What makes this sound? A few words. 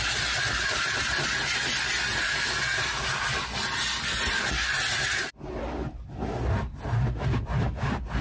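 steam cleaner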